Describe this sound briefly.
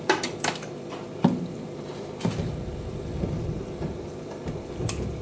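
Aquarium air-driven filter bubbling over a steady electric hum.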